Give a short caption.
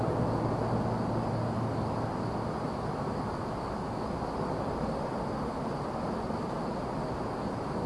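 Steady rumble of distant highway traffic.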